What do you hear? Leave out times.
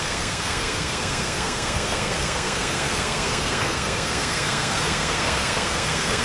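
Steady rushing of water from the Kuang Si waterfall's small cascades, growing slightly louder as they come nearer.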